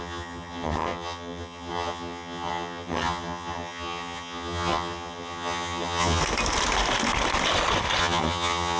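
Kona Process 134 mountain bike moving over a rocky dirt trail, with tyres crunching gravel and the bike rattling. A few sharp knocks come in the first half, then a denser stretch of crunching and clatter about six and a half seconds in.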